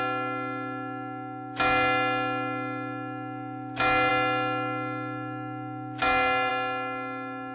Grand Place, Harnes, France - Harnes - église St Martin - carillon automatisé
Harnes - église St Martin - Ritournelles automatisées et heures (10h et 11h)